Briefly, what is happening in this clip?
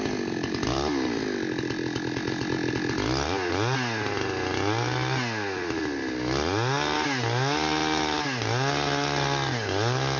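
Two-stroke gasoline chainsaw ripping lengthwise through a log. The engine runs loud at high revs.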